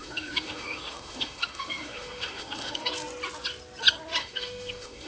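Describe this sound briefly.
A mixed poultry flock of guinea fowl, turkeys, ducks and chickens, clucking and calling as it feeds on gravel.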